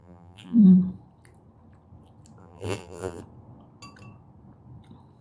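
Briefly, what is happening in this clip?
Close-miked eating of sinigang soup.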